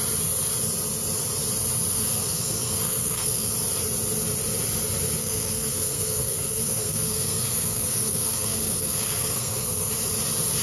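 Steady hiss of an airbrush spraying clear coat, over a low steady hum.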